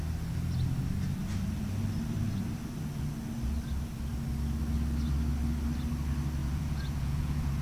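Steady low mechanical hum, like an engine running, with a few faint, short high chirps over it.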